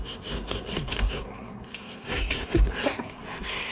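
A chef's knife slicing lean pork on a wooden cutting board: a series of short back-and-forth sawing strokes, the blade scraping on the board, with a louder knock of the blade on the board about three-quarters of the way through.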